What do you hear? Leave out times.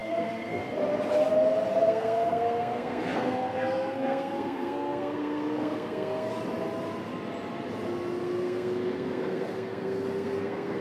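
JR West 321-series electric train running, heard aboard motor car KuMoHa 321-6: the traction motor whine, several tones together, rises slowly in pitch as the train gathers speed.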